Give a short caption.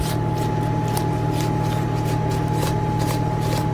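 Silicone pastry brush dabbing and stroking melted butter mixed with milk onto raw bread dough.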